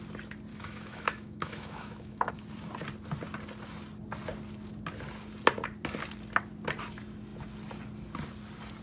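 Hands in plastic gloves mixing seasoned mutton pieces in a glass bowl: soft irregular squishing and crinkling of the gloves, with scattered sharp clicks as pieces and hands knock the bowl.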